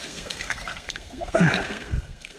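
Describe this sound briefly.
Water splashing and sloshing in the shallows as a hand puts a caught black bass back into the pond water.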